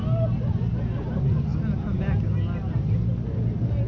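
A portable generator running steadily, a loud low drone, with people talking in the background.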